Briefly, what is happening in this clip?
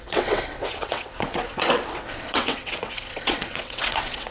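Packaging being opened by hand: irregular crinkling, rustling and tearing, with scattered sharp clicks.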